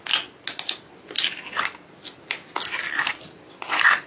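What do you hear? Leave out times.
Thick orange slime being squeezed and folded by hand, giving a run of irregular sticky crackles, pops and squelches.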